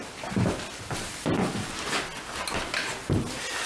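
Handling noises: about six irregular knocks and thumps as the metal lawn mower transaxle is moved and set down on the floor.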